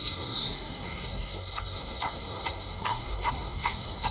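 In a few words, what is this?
mortar and pestle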